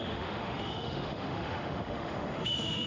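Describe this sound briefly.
Wind rush and road noise on the microphone of an electric scooter travelling at about 56–59 km/h, with brief thin high squeals on top.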